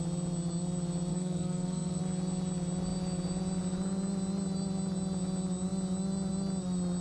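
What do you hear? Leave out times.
SK450 quadcopter's brushless motors and propellers running steadily in flight, heard close up from the onboard camera as a loud, even drone.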